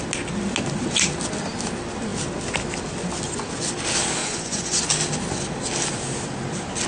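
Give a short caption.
Clicks and taps of a small two-stroke engine carburetor being handled and taken apart with a screwdriver, with soft rustling between them.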